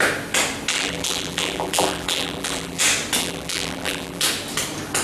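A rapid, evenly spaced run of sharp taps, about three a second, keeping pace with fast forehand shadow strokes.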